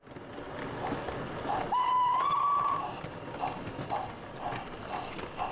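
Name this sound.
whistle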